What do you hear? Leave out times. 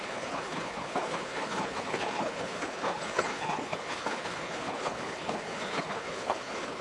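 Heritage passenger train rolling along the track, heard from the rear car. Its wheels give a steady rumble and rattle over the rails, with irregular clicks and a few sharper knocks.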